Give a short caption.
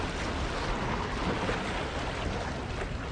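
Steady rush of water, with wind noise on the microphone.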